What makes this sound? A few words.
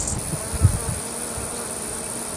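insects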